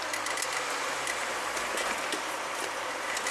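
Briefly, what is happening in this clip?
Car interior running noise as the car pulls out and gathers speed: engine and road noise growing louder.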